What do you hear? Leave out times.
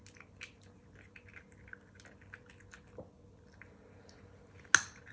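A cat chewing dry kibble from a bowl: a quick, continuous run of small crunching clicks, with a few sharper clicks among them.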